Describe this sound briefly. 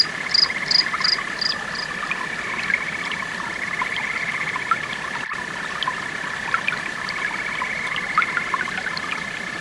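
A faint chorus of frogs and toads calling.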